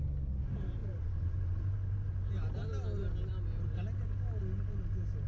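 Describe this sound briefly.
Tata Sumo's engine and road noise heard from inside the cabin on a rough dirt mountain road: a steady low drone.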